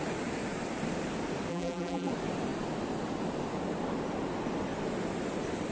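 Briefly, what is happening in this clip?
Steady, even rushing noise of a river flowing below.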